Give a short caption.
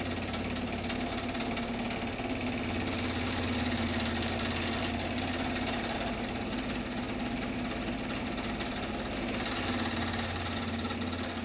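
Vertical milling machine running, its cutter taking a flat off a metal air-manifold block.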